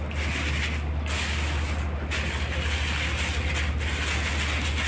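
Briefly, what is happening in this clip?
Puppies chewing and eating from a metal dish, with irregular small mouth and bowl noises over a steady low hum.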